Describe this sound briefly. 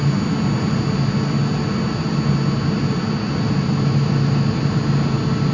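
Atlas Copco GA 11 FF 11 kW direct-drive screw air compressor running on load, pumping its air receiver back up from about 5.3 to 7.3 bar.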